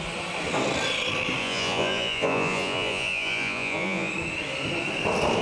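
Electric motors of several mini RC cars whining as they race, the pitch wavering up and down with the throttle.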